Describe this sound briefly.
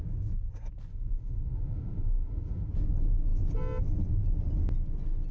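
Steady low rumble of road and engine noise inside the cabin of a Hyundai Creta being driven.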